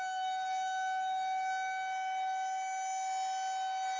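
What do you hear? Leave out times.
Federal Signal 2001-130 rotating electromechanical outdoor warning siren holding a steady single tone during a monthly test. Its loudness swells and dips slightly as the horn turns.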